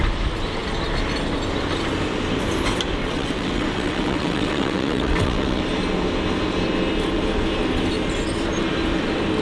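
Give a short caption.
Doosan DX225LC hydraulic excavator working under load as it digs, lifts and swings its bucket: a steady diesel engine drone with a constant hydraulic whine over it and an occasional faint clank.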